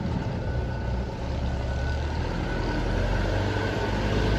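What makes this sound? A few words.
truck engine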